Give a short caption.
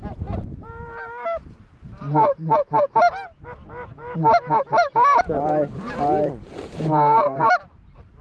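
Canada goose calls blown by several hunters: a steady stream of loud honks and clucks.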